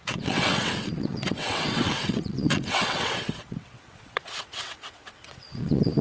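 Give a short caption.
A double chisel bit file rasping across a chisel saw-chain cutter, steel on steel, filing it square-ground.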